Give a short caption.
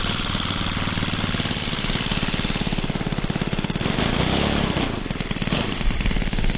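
Giant-scale P-51 Mustang RC model's GAUI F50 engine with its 21x10 propeller, run up on the ground.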